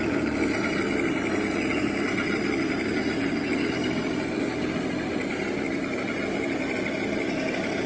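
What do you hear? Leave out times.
Radio-controlled model tanks running, a steady engine rumble as from their sound units.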